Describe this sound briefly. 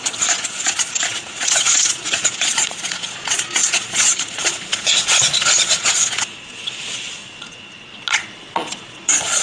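Wire whisk stirring gram flour and water into batter in a stainless steel bowl: soft wet stirring with scattered sharp clinks of the whisk against the bowl.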